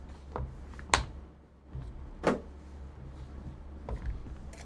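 Hard plastic card holders and a card case knocked and clicked on a tabletop as pulled cards are handled. There is a sharp click about a second in, the loudest sound, and a duller knock about two and a half seconds in.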